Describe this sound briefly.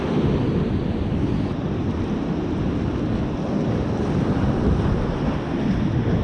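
Whitewater rapids rushing and splashing around a kayak, close on the microphone.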